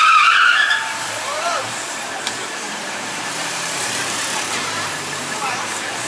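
Busy night-time street ambience with passing voices and a low traffic hum, opened by a loud high squeal lasting under a second.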